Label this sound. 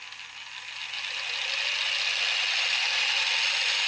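milling machine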